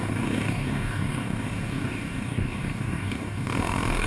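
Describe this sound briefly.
Dirt bike engine running under load on a rough trail, engine speed rising and falling as the rider works the throttle, heard up close from the bike's own handlebar-mounted camera. Clattering knocks come from the bike jolting over the rocky ground, a few of them louder than the rest.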